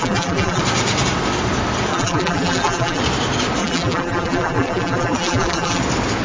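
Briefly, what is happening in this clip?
Paintbrush scrubbing and dabbing weathering paint onto a scale-model truck panel.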